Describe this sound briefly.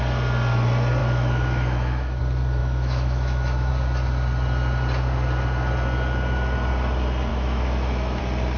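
Kubota BX compact tractor's diesel engine running steadily under load while working a rear snow blade. A high whine rides over the engine and bends in pitch a few times, and the sound dips briefly now and then.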